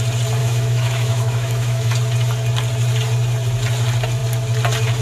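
Small DC toy motor running steadily, turning the tin-can drum of a homemade mini concrete mixer, with scattered light ticks.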